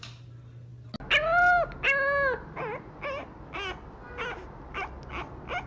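French bulldog puppy crying: starting about a second in, two long whining cries that rise and fall in pitch, then a string of short whimpering yips, about two a second.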